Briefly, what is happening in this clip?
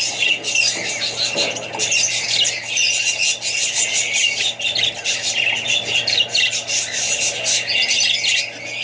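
Budgerigars chattering and warbling without a break: a dense stream of short chirps and squawks, over a faint steady low hum.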